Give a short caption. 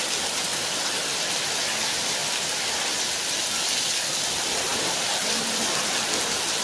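Heavy wind-driven rain pouring down in a steady hiss.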